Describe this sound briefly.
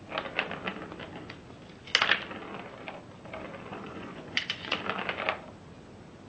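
A plastic ball rolling and clattering through a plastic cat circuit track toy as a cat bats at it: several bursts of rapid clicking.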